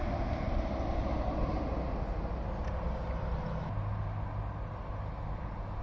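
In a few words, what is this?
compound bow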